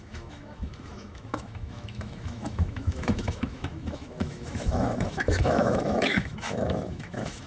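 Pit bull puppies growling as they play-fight, with paws and bodies scuffling on soft bedding. The sound is loudest and busiest for a couple of seconds just past the middle.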